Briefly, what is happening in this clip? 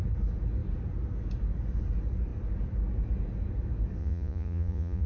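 Freight train of covered hoppers and boxcars rolling past, a steady low rumble from the cars moving over the rails.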